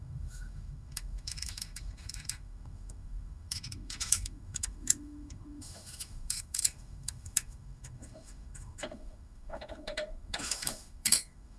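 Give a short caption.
Irregular metallic clicks and clinks of steel tooling and a stamped AK receiver being handled and set into a riveting jig on a shop press, over a steady low hum.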